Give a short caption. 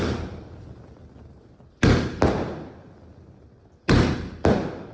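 A Terminator 3 multi-shot sky shot firework cake firing shell after shell. About a dozen sharp bangs come at uneven spacing, some in quick pairs, and each fades in an echo.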